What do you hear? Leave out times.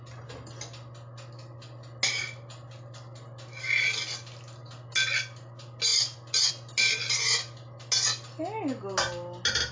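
Metal ladle scraping and clinking against the inside of a metal pan as coconut-milk soup is scraped out into a bowl.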